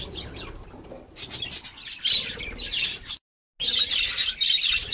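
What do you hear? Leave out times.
A large flock of budgerigars chattering, with many overlapping high chirps and warbles at once.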